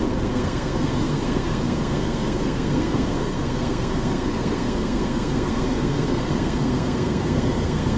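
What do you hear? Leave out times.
Running sound of a Nissan Diesel KC-UA460HSN city bus, heard on board.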